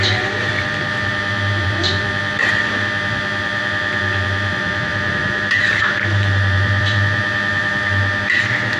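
A metal ladle knocking and scraping against an aluminium pot while a chicken curry is stirred: a few sharp clinks, the loudest near the end, over a steady high-pitched hum.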